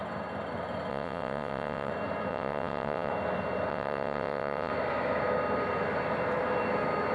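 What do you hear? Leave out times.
GM GT22CW-2 diesel-electric locomotive pulling a passenger train away, its V12 two-stroke EMD 645 diesel running under load.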